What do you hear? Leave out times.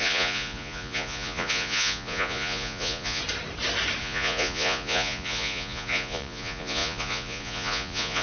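Scissors snipping through sheet paper in a run of short, irregular cuts, with the paper rustling as it is turned to follow curved, drippy outlines.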